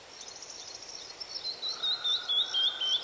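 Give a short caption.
Songbirds singing over a steady background hiss.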